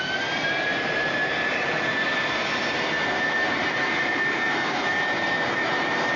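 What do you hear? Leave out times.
Airbus A319 jet engines spooling up from idle to takeoff thrust.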